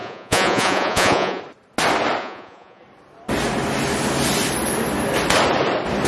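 Gunshots echoing in an indoor shooting range. There are single sharp shots roughly half a second apart in the first two seconds, then, after a short lull, a dense run of shots whose echoes run together for about four seconds.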